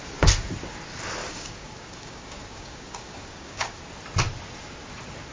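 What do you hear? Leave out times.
Scattered light clicks and knocks of things being handled during packing.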